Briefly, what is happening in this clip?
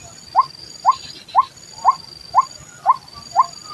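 White-breasted waterhen calls used as a lure.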